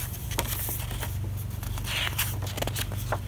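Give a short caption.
Paper pages of a printed art booklet being turned and handled: irregular papery rustles and flaps, over a steady low hum.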